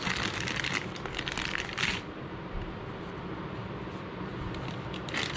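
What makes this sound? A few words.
plastic bag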